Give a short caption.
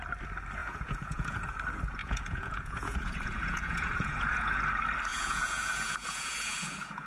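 Scuba diver breathing through a regulator underwater: several breaths, with short hissing inhalations and gurgling, rumbling surges of exhaled bubbles, over a steady hum.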